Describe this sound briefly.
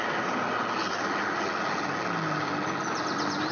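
Mercury outboard motor on a bass boat running steadily at low speed as the boat backs off its trailer and pulls away, with the propeller churning the water.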